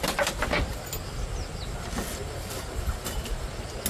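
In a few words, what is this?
hammering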